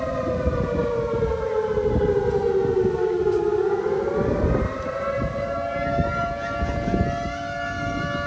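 Air-raid-style siren wailing, its pitch sliding slowly down for about four seconds, then rising back about four and a half seconds in and holding steady.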